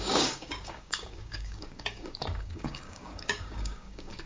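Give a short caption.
Knife and fork scraping and clinking on a ceramic dinner plate as steak is cut, in many short, sharp clicks.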